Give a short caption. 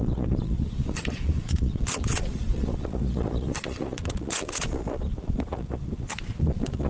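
Tokyo Marui M870 gas airsoft shotgun firing shot after shot: sharp pops, some in close pairs, with the clack of the pump action between them. A steady low wind rumble on the microphone runs underneath.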